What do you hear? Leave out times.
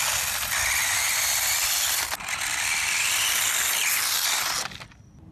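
Brushless RC snowmobile's rear track and gear drive whirring and clattering as it is driven, the noise surging and dropping out again and again with the throttle.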